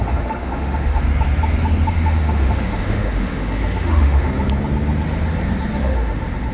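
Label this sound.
crossing signal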